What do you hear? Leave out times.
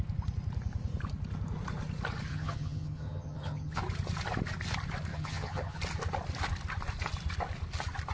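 Hands churning and scooping thick mud and muddy water in a dug hole.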